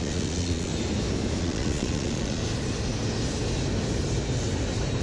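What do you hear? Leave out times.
Double-stack intermodal container train's well cars rolling past on the rails: a loud, steady rumble of steel wheels on track.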